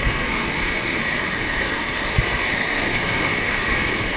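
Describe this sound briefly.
Kern River rushing over rocks in a riffle: a steady wash of flowing water, with a few brief low bumps now and then.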